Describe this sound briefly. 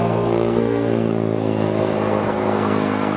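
Steady road traffic passing below: tyre noise from cars and lorries.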